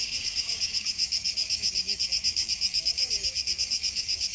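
Cicadas singing in a steady, high, pulsing chorus at about ten beats a second.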